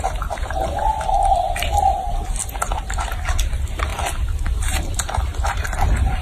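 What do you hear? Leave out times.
Baby macaque biting and chewing an orange.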